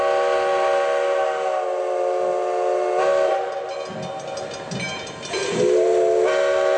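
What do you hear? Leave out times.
Steam locomotive whistle sounding a chord of several notes in a series of long blasts with short gaps, over hissing steam: the engine whistling for the grade crossing.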